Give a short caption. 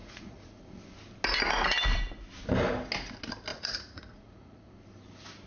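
Dishes and a utensil clinking and knocking against one another.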